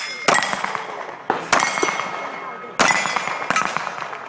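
Handgun shots at steel plate targets, each sharp crack followed by the clang and ring of the struck steel. About six shots, unevenly spaced from half a second to over a second apart.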